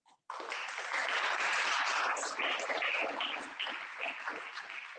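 A group of people applauding, starting about half a second in and dying away toward the end.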